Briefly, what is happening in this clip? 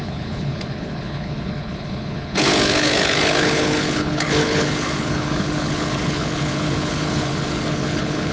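Small coffee machine brewing into a mug: a low hum.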